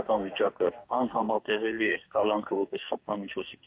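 A man speaking Armenian over a telephone line, his voice thin and narrow as a phone call sounds.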